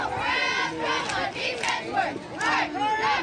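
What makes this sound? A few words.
cheerleaders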